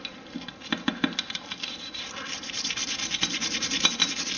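A nylon brush scrubbing a Glock 19's steel slide and slide rails. Quick, irregular scratching strokes that grow denser and louder in the second half.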